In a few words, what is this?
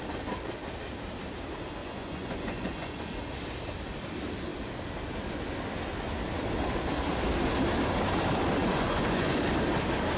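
freight train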